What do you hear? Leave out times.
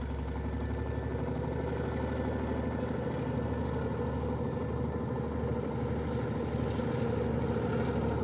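Diesel locomotives hauling a heavy freight train, their engines running steadily under load.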